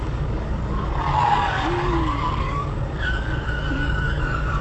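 Steady low rumble of a car idling in traffic, heard through a dash cam inside the cabin. Over it a high squeal rises about a second in, and a steady high-pitched squeal holds from about three seconds in.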